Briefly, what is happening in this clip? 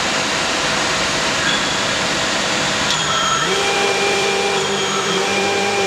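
Schirmer EF corner rounding milling machine starting up.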